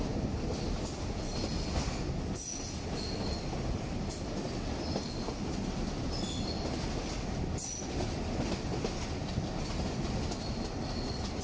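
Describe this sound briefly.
Sri Lanka Railways Class M6 diesel locomotive pair hauling a passenger train, heard from a coach window: steady rumble of wheels on rail and engines, with short high wheel squeals now and then on the curves.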